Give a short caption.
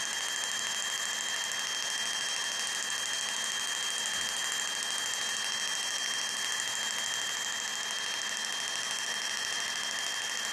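Steady rushing hiss of a surgical smoke evacuator drawing off the CO2 laser plume at the nose.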